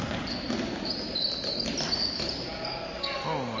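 Basketball dribbled and bouncing on a hardwood gym floor, with sneakers squeaking and people talking in a large echoing gym. A voice rises and falls near the end.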